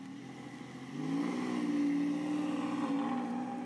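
Porsche 996 911 Carrera 4S flat-six with a sport exhaust, revving up about a second in and then holding a loud, steady note that eases off near the end.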